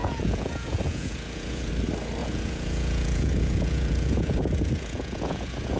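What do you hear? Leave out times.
A dog barking and yipping again and again as it chases a radio-controlled toy car, with the small car's motor running underneath.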